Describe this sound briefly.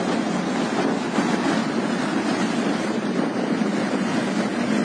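River in flood: fast, muddy floodwater churning in large standing waves, heard as a loud, steady, deep rush of water.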